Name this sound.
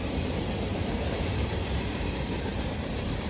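freight train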